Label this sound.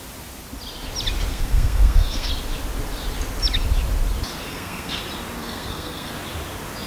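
bird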